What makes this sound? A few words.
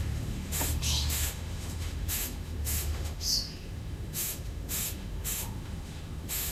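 spray can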